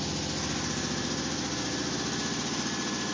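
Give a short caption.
Belt-driven piston air compressor running steadily.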